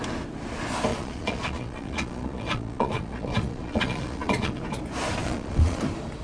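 Sheet-metal door of a Transwave phase converter's control box being handled and closed: irregular small metal clicks, taps and rubbing.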